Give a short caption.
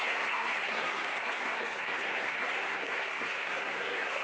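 Concert-hall audience applauding, breaking out at once at full strength and holding steady throughout.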